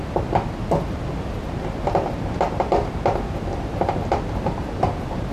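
A screwdriver and screws clicking and tapping irregularly against the metal chassis of a Behringer Ultragain Pro MIC2200 tube preamp as its screws are driven, with about a dozen sharp clicks stopping about four and a half seconds in.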